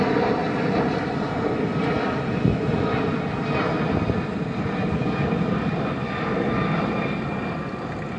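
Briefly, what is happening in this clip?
Twin-engine jet airliner flying overhead: a steady jet roar, with engine whine tones slowly falling in pitch as it passes.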